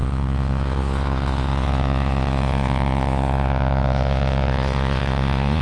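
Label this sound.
helicopter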